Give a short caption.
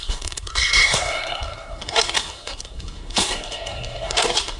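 A plastic toy sniper blaster being cocked and fired again and again: a string of sharp plastic clacks and snaps at irregular intervals, some with a short ring.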